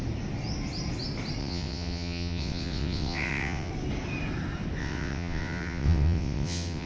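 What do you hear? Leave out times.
Wild birds calling and chirping over a steady background hum.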